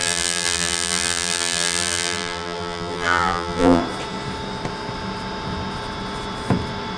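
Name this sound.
hose cutter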